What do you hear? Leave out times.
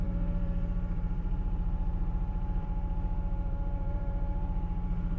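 1995 Nissan Skyline GT-R R33 V-Spec's twin-turbo RB26DETT straight-six, fitted with Nismo turbos and an HKS front pipe, held at a steady engine speed of about 4,000 rpm with the car standing still.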